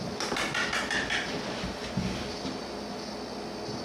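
A puppy's claws clicking on a hardwood floor as it scrambles after a tennis ball: a quick, uneven run of about eight light clicks in the first second and a half, then quieter.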